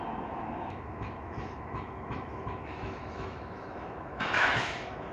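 Ferromex diesel-electric locomotives rolling slowly past, engines and wheels rumbling, with light clicks from the wheels over the rail. About four and a half seconds in comes a short, loud hiss lasting about half a second.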